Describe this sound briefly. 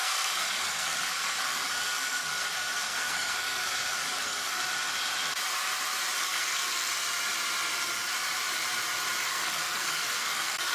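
Corded electric chainsaw cutting a rotting log, its motor running with a steady whine.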